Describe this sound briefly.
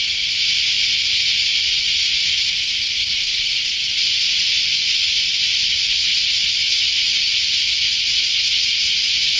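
A dense chorus of many cicadas singing together in the trees: a steady, high-pitched, unbroken buzzing hiss at an even level.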